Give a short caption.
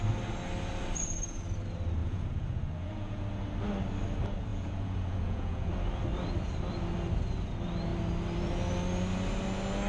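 Turbocharged 13B rotary engine of a Mazda RX8 race car accelerating hard: the note climbs steadily and drops sharply at each upshift, several times over.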